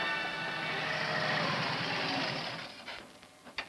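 Motorcycle engine running at a steady note, fading out about three seconds in.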